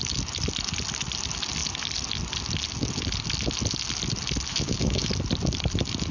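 Sausages frying in fat in a camping frying pan on a gas stove: a steady sizzle full of small pops and crackles, over a low rumble.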